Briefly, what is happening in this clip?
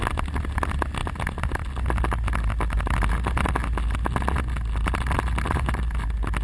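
ATV engine running under way, with wind buffeting the microphone.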